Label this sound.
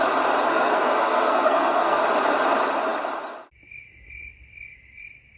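cricket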